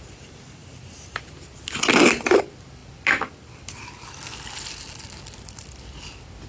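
Hard plastic strawberry-shaped bottle being handled: a short burst of plastic knocking about two seconds in and a sharp click just after, then a faint soft rustle as small foam beads pour out onto the slime.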